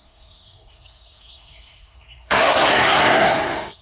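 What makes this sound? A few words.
shogi piece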